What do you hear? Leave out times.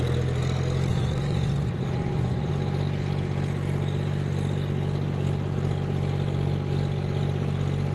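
Diesel tractor engine running steadily at one fixed speed.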